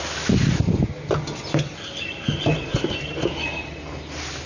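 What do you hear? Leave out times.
Knocks and rustling from a phone camera being handled and moved about, over a low steady hum.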